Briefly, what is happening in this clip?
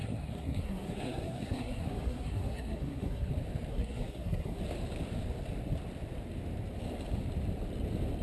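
Wind buffeting a bowsprit-mounted GoPro and water rushing past as the sailing yacht moves through the sea, a dense low rumble.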